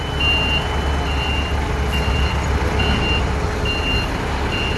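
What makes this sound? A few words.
forklift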